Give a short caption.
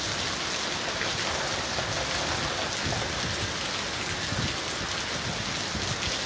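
Heavy rain pouring steadily.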